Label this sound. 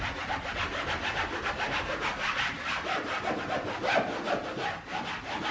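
wall scrubbing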